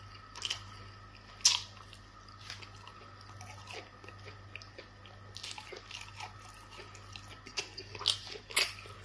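Close-miked chewing and mouth sounds of a person eating fufu and spicy meat stew: scattered short wet smacks and clicks, the sharpest about one and a half seconds in and a few close together near the end, over a faint steady low hum.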